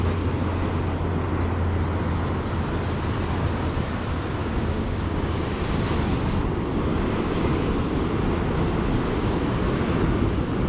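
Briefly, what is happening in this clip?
Surf breaking against a rock ledge, with wind on the microphone: a steady loud rush of noise.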